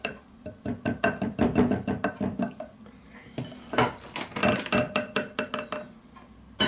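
Silicone whisk beating a thick cream mixture in a glass bowl, rapping against the glass in runs of quick clicks. Near the end a ceramic plate clatters down onto the bowl as a lid.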